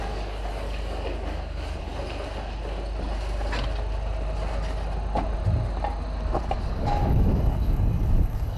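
A red gas pressure washer being wheeled along by hand, its wheels rolling and its frame and hose rattling, with a few sharp knocks; the noise grows louder and rougher about seven seconds in.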